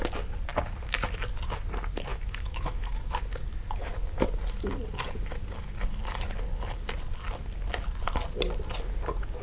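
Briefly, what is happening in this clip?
Close-miked chewing and biting of stir-fried rice vermicelli with fried tofu and vegetables: a continuous run of small wet crunches and mouth clicks. A faint steady low hum sits underneath.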